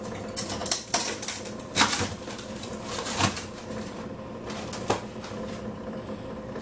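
Frozen food packages and boxes knocking, clicking and rustling as someone rummages through a refrigerator's top freezer compartment, in irregular sharp clacks, the loudest about one and a half and three seconds in, over a steady low hum.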